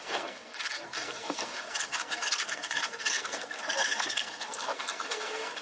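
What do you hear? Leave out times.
Hobby knife scraping and cutting around the dust cap at the centre of a loudspeaker cone: a run of short scratches and clicks as the old cap is cut free.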